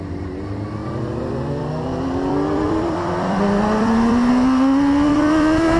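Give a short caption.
Honda CB600F Hornet's inline-four engine under way on a mountain road.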